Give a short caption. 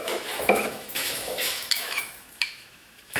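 The edge of one steel chisel scraped repeatedly along the back of another in short irregular strokes, metal rasping on metal, to shave off dried glue residue.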